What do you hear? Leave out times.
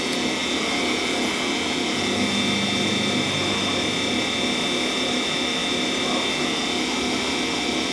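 Hella rotating beacons running: their small electric motors and turning reflectors give a steady whirring hum with a high whine.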